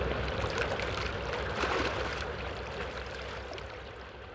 Sürther Leinpfad, Köln, Germany - The humming engine of a barge passing.
Recording a barge passing by, the engine humming as it goes.
(Rode NTG-2, Sound Devices MM-1, Zoom H5)